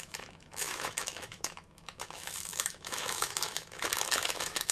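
Sealed foil blind bag crinkling as fingers squeeze and knead it to feel the small figure inside: an irregular run of crackles that eases off briefly about two seconds in.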